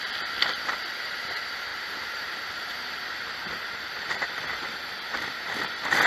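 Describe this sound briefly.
Steady rushing wind and road noise of a motorcycle riding along, with a few short knocks.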